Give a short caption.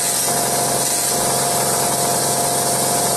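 Airbrush spraying thinned paint onto paper in test passes while its settings are being dialled in on a new brush.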